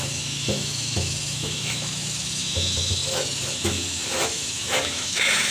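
Soft gritty hiss of a hand rubbing and pressing fine soil into glue on a metal fuel tank, with a few faint scratches.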